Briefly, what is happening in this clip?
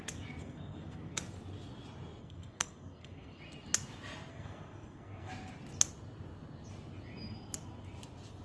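Scissors snipping through the leaf stalks of a banyan bonsai during pruning: about eleven sharp snips at irregular intervals.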